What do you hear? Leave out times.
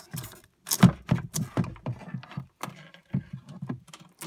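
Irregular clicks, knocks and scrapes of a screwdriver and hands prying and lifting batteries inside a PA speaker cabinet, with loose wires and connectors rattling.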